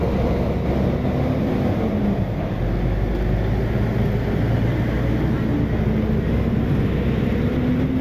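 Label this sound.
truck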